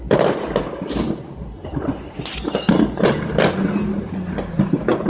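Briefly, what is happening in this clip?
Fireworks and firecrackers going off all around, heard from inside a car: a long, irregular run of pops and bangs, with a few louder bangs among them.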